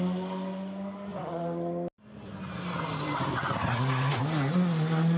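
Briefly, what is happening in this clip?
Rally car engines at high revs, their pitch stepping at gear changes, dropping off and climbing again as the cars brake and accelerate.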